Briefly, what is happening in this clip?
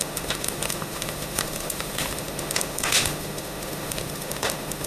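Wood logs burning in a fireplace, crackling with irregular sharp pops and snaps, a few much louder than the rest.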